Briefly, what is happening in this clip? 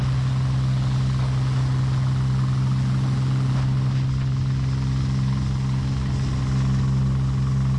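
Small aircraft engine running steadily at high power, a loud drone made of a few strong low tones.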